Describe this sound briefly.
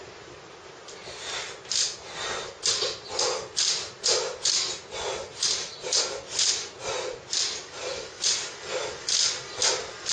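Fast exercise repetitions with a metal exercise bar.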